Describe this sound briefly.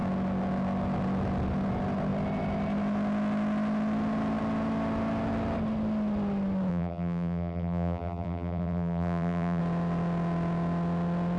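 Elva MkIV's Coventry Climax FWA four-cylinder engine at racing speed, heard loud from the cockpit, its note climbing steadily with speed.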